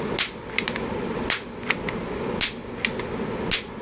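Piezo grill ignitor clicked four times, about a second apart, each press a sharp snap that fires a spark, with fainter clicks between.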